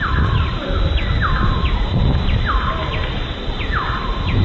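Short chirps that fall in pitch, repeating two to three times a second over a low rumble.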